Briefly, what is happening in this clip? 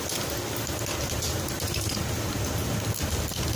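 A 3.5–4 mm drill bit in a homemade toothbrush-handled hand drill, turned by hand against the rivet of a diecast toy car, making irregular small clicks and scraping as it cuts the rivet out to open the car.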